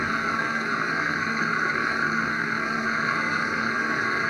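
Steady cabin noise of a stationary 2008 Dodge Challenger SRT8 with the engine idling: an even hiss with a faint steady hum underneath.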